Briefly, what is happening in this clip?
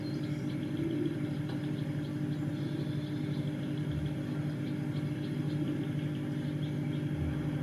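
A steady low hum with a few faint, short high chirps scattered over it, heard through a TV's speaker.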